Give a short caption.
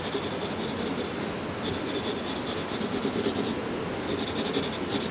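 Pencil scratching on paper in short sketching strokes, faint and uneven.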